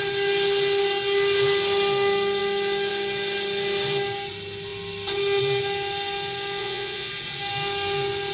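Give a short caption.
Spindle of an STS1325H stone CNC machine running with a steady high whine while its bit carves lettering into a black stone plaque under a water coolant spray, with the grinding hiss of the cut beneath it.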